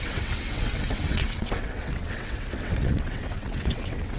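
Downhill mountain bike ridden fast down a dirt forest trail: a steady rumble of knobby tyres over dirt and leaves, with scattered knocks and rattles from the bike over bumps.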